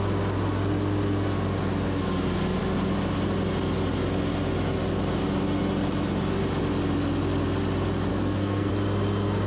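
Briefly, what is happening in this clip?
Commercial lawn mower engine running steadily: a constant, loud low hum that holds the same pitch throughout.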